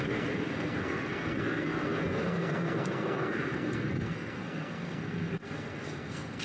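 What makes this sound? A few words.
vehicle engine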